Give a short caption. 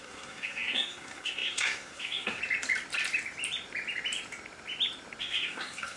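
Indian Runner ducklings peeping over and over in short, high chirps, with small splashes of water as they paddle about in a shallow bathtub.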